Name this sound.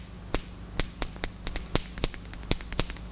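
clicks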